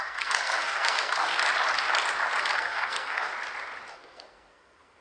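Audience applauding, starting at once and fading out about four and a half seconds in.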